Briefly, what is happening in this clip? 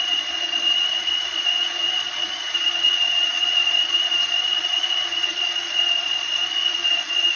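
Cordless drill boring a quarter-inch hole through the steel shell of a wood stove.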